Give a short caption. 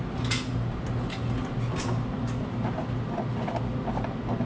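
Scattered clicks and light knocks of metal parts being handled while a new seal is fitted onto an ice machine's auger, over a steady low hum.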